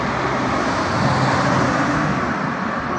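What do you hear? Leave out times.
Street traffic passing: a steady rush of car tyre and engine noise that slowly swells.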